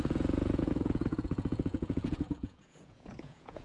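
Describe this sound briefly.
A series of knocks and clatters.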